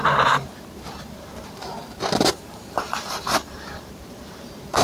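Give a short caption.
Handling noise.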